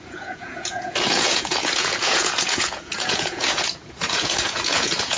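White paper takeaway bag rustling and crinkling as a hand rummages in it for chips, starting about half a second in and going on in irregular bursts.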